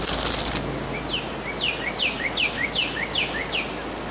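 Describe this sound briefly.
A songbird sings two runs of quick, repeated down-slurred whistled notes, seven or eight notes each.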